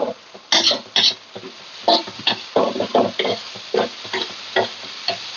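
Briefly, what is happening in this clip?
Sliced shallots frying in oil in a wok, with a metal spatula scraping and clinking against the pan as they are stirred.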